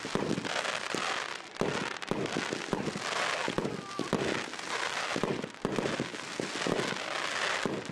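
Fireworks display finale: aerial shells bursting in a rapid, irregular run of sharp bangs over a continuous crackling hiss.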